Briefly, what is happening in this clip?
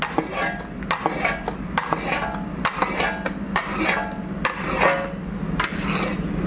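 Steel spatula scraping and clinking against a steel kadhai as thick, grainy kalakand is scooped out into boxes. The scrapes and knocks come in an irregular run over a steady low hum.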